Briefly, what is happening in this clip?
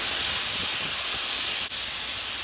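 LMS Jubilee class 4-6-0 steam locomotive 45690 Leander standing in steam, with a steady hiss and low hum.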